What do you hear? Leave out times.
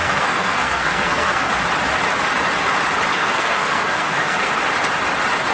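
Steady rain falling, an even hiss of drops.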